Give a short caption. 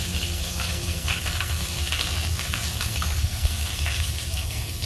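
Light rain pattering on tree leaves, a steady crackling hiss, over a constant low rumble.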